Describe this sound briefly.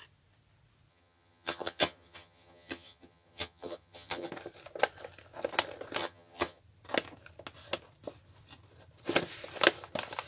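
Gift-wrap paper crinkling and rustling as a soft parcel is handled, with small scissors snipping at the wrapping in a run of short crisp clicks.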